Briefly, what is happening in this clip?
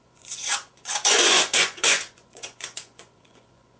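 Clear packing tape pulled off the roll.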